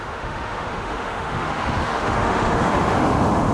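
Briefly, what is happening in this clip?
2TE116 two-section diesel locomotive working hard at the head of a loaded tank train, its exhaust smoking.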